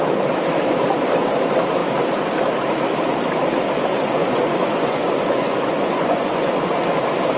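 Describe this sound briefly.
Shallow stream running fast and steady down a wooden-walled channel over small steps, a continuous rushing wash of water.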